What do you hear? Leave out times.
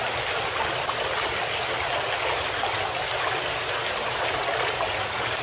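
Steady sound of running water, like a flowing stream, unchanging throughout with fine trickling detail.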